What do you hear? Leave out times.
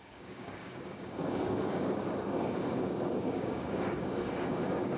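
An air rifle shot.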